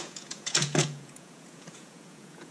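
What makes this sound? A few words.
screws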